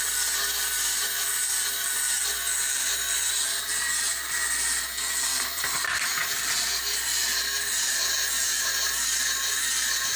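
Small electric motor and plastic gearbox of a Tamiya model rowing boat kit running with a steady whir, with one sharp click about six seconds in.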